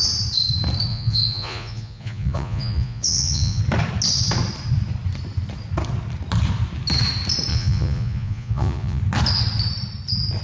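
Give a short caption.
Basketball bouncing again and again on a hard sports-hall floor at an uneven pace, with short high squeaks of shoes on the court, echoing in a large hall.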